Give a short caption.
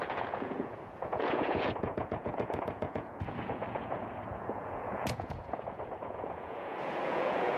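Gunfire.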